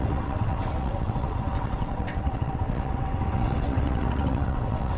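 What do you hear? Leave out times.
Motorcycle engines idling and running with a steady low rumble, under a steady high whine.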